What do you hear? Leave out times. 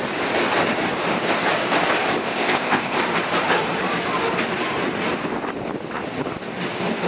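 Freight train cars rolling past close by.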